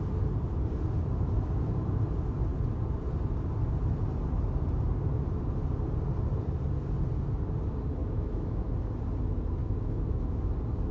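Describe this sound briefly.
Steady low road and engine rumble of a car driving, heard from inside the cabin.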